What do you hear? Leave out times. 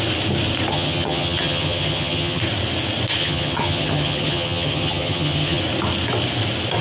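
Chopped garlic and onion sizzling steadily in hot oil in a pan, sautéing until light brown. A wooden spatula stirs them, clicking and scraping against the pan at irregular moments.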